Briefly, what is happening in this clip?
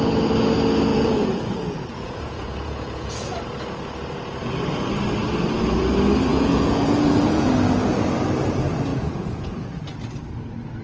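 Lodal split-body side loader garbage truck.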